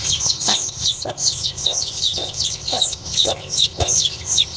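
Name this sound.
chickens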